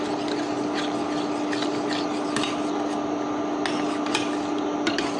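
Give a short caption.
Metal spoon stirring and scraping around a stainless steel pot of simmering tamarind sauce, with scattered light clinks against the pot, over a steady hum from the cooktop.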